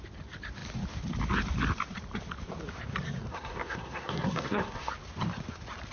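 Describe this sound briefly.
Labrador puppies play-fighting, with short growls and yips, over scuffing and rustling on dry grass.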